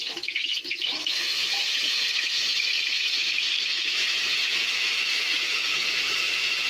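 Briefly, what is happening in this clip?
Hot cooking oil sizzling in an aluminium pressure cooker.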